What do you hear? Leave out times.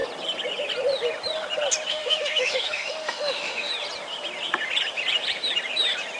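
A dense chorus of many small birds chirping and calling without pause, with a lower, continuous wavering call running underneath.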